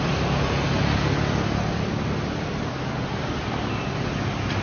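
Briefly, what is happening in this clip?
Boeing 737-800's CFM56 jet engines running at taxi power as the airliner taxis and turns on the ground.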